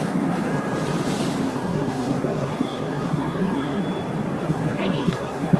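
Wind buffeting a phone's microphone held out in the open air high above the city, a steady rumbling noise with faint thin tones above it.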